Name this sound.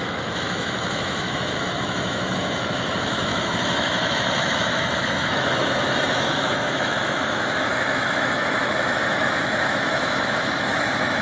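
bulldozer engine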